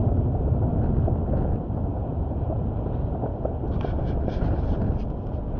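Strong wind buffeting the microphone, a steady low rumbling rush, with a few faint crackles about four seconds in.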